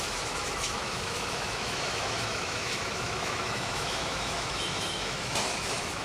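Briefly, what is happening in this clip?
Street traffic running steadily, with vehicle horns.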